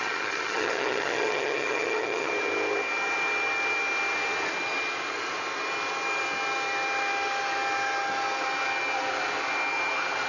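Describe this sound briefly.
Robotic floor mopper running, a steady whirring drone like a small vacuum cleaner, with a thin steady high whine over it.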